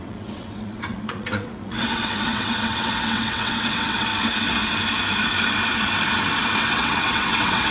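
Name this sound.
coffee grinder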